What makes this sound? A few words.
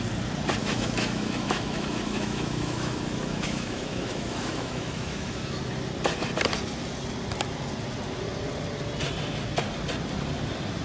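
ambience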